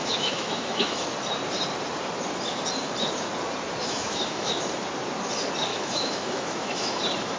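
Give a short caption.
Outdoor ambience.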